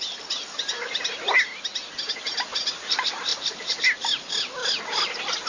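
Wetland birdsong: a dense, rapid run of high chirps and twittering, with lower call notes scattered through it.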